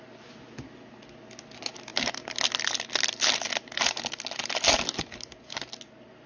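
Foil wrapper of an Upper Deck Series 2 hockey card pack crinkling and tearing as it is opened by hand: a dense crackle that starts about one and a half seconds in and lasts about four seconds.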